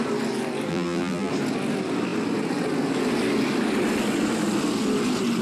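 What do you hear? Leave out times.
Pack of 600-horsepower modified race cars running flat out past the grandstand, several V8 engines at once, with engine notes dropping in pitch as cars go by.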